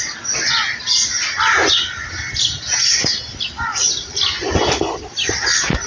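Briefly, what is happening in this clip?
Birds calling: a constant chatter of small-bird chirps.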